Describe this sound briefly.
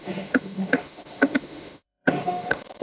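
About a dozen sharp, irregular clicks over a faint steady hum, heard through a video call's audio. The audio cuts to dead silence between bursts.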